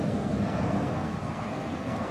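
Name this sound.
jet engine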